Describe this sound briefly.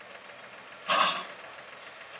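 Tractor's diesel engine idling steadily.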